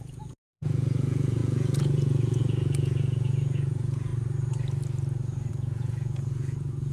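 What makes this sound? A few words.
water splashing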